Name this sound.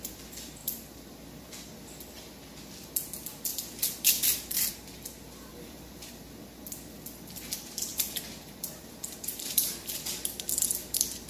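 foil wrapper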